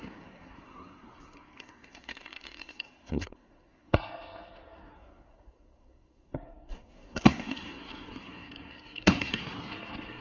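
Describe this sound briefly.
Aerial fireworks shells going off: sharp, loud bangs at irregular intervals.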